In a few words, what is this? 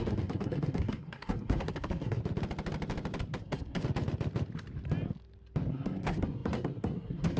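machine gun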